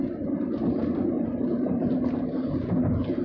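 Steady in-car road noise of a car driving along: a low engine and tyre hum heard from inside the cabin.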